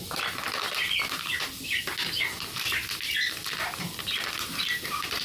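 Foil-lined Nestlé Cerelac sachet being folded and squeezed shut by hand, crinkling and rustling with many small crackles.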